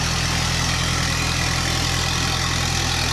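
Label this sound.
tractor engine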